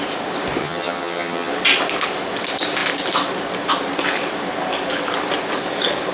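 Crisp lettuce leaves crunching as a lettuce-wrapped taco is bitten into and chewed, with a cluster of crackling crunches about one and a half to three seconds in and a few more shortly after.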